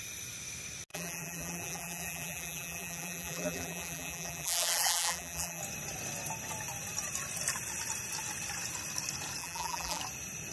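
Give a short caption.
Light clicks and knocks as an aluminium camping pot is handled.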